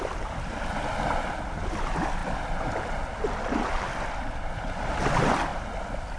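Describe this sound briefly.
Sea waves breaking and washing up onto a sandy shore.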